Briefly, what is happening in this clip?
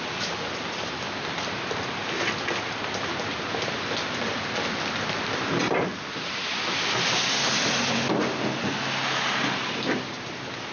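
Steady rain falling on a wet gravel yard and truck.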